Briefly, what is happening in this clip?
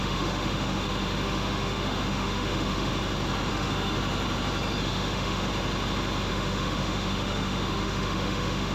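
Off-road 4x4 pickup engine idling steadily while stationary.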